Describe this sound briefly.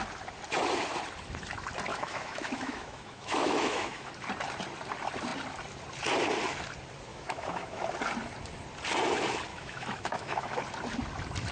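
Hands splashing and squelching in shallow muddy water while feeling for fish in the mud.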